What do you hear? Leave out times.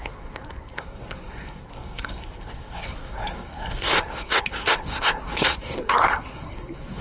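Leafy greens being chopped on a boti, a fixed curved blade.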